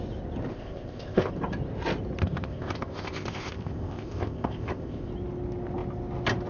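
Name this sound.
handling noise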